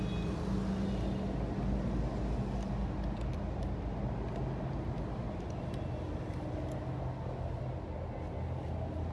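Steady low mechanical hum of a running motor, with a few faint clicks over it.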